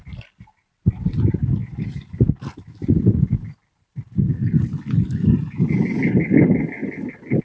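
Wind buffeting the microphone: a rough low rumble in two long gusts, with a short lull about four seconds in.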